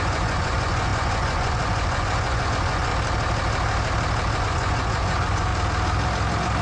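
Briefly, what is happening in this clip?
Dodge Ram 3500's Cummins turbo-diesel engine idling steadily with an even low rumble.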